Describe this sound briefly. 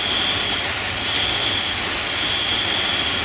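Forest insect chorus: a steady hiss with thin, high, steady insect trills.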